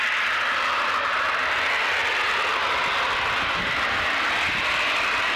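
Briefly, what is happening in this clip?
Natural gas blowdown at a compressor station: high-pressure gas venting from a stack with a loud, steady rushing hiss, like a jet engine, that does not let up.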